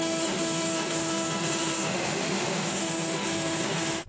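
A 2.2 kW water-cooled spindle running an end mill through MDF, cutting vacuum-table channels: a steady whine over the hiss of the cut, and the highest part of the hiss swells and drops as it cuts.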